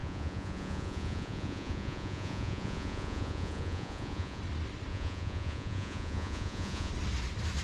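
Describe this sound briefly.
Freight train of tank cars rolling past: a steady rumble of steel wheels on rail with the clickety-clack of wheels over rail joints.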